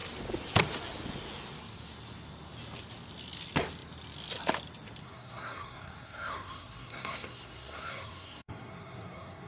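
BMX bike on concrete, giving a few sharp knocks and clacks from tyres and frame landing. About five and a half to seven and a half seconds in comes a run of short, repeated honk-like calls. After a cut, a steadier low hum.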